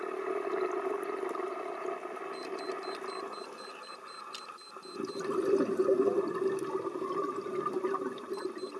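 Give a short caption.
A scuba diver breathing through a regulator underwater.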